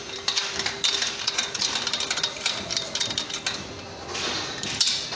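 Steel scaffolding couplers clinking and knocking against each other and the steel tube as their bolts are worked by hand and with a spanner: a quick, irregular run of metal clicks and knocks.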